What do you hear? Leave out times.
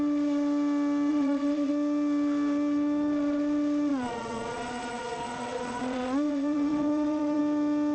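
RC model plane's motor and propeller, heard from an onboard camera, running at a steady high-pitched drone.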